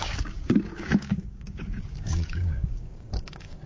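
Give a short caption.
Shallow seawater sloshing and trickling over sand and pebbles right at the microphone, with many small splashes and crackles.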